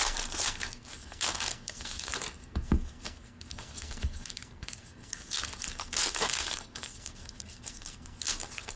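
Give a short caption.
Foil wrappers of 2019 Topps Allen and Ginter trading-card packs being torn open and crinkled in the hands, in repeated spells of crackling, with cards riffled through between them.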